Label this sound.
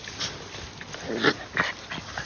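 dog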